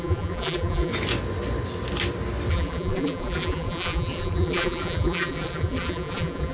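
Green banana hands being twisted and broken off the bunch's stalk by hand, giving short sharp snaps and crackles scattered throughout, over a steady low hum, with a few high chirps near the middle.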